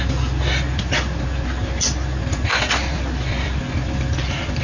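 Tableware knocking and clicking on a table as a plate is set down and chopsticks are handled: a few short sharp clicks, the clearest about two seconds in and near three seconds, over a low steady hum.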